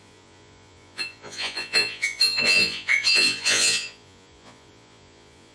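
Small metal funnel clinking against the rims of glass jars as it is set into place: a quick run of sharp, ringing clinks lasting about three seconds, starting a little over half a second in.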